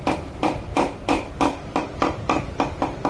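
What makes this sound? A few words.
hammer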